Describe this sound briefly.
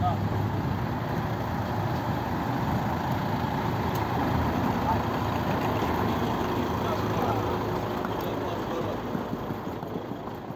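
Voices of a crowd of ferry passengers chattering over a steady low engine rumble.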